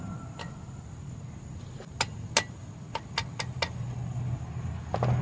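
Light metallic clicks and clinks, about a dozen at uneven spacing, as a metal driver adapter is set against a wheel bearing race in the hub. A low hum grows near the end.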